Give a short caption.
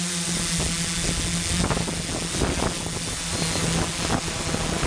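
Quadcopter's electric motors and propellers buzzing, heard from a camera mounted on the craft.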